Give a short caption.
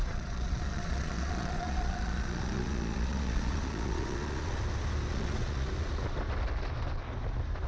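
Single-cylinder four-stroke 270 cc engine of a Sodikart RX7 rental kart heard on board at racing speed, its pitch rising and falling over and over as it accelerates and lifts through the corners, over a heavy low rumble.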